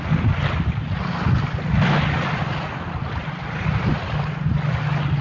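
Small waves washing onto a gravel beach, swelling and fading, with wind rumbling on the microphone.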